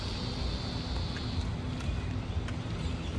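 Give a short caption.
Steady low outdoor rumble of distant traffic and wind on the microphone.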